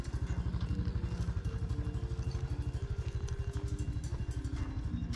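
Motorcycle engine running with a steady, rapid beat of firing strokes, with light clatter over it.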